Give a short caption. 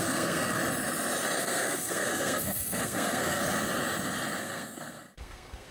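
Backpacking gas-canister stove burning at full flame under a lidded pot of water, a steady roar.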